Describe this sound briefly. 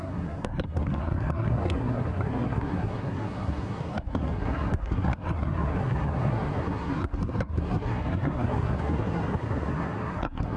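Fireworks display: aerial shells bursting with irregular booms and cracks over a continuous low rumble.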